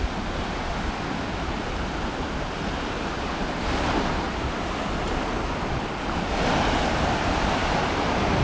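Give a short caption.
Surf washing onto a beach, a steady rush of waves with wind buffeting the microphone.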